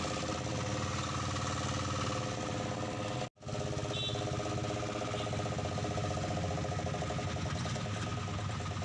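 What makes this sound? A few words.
bus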